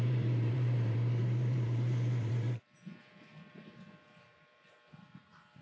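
Boat's air conditioning running just below the ceiling vent: a loud, steady hum with rushing air that cuts off suddenly about two and a half seconds in, leaving only faint low background sounds.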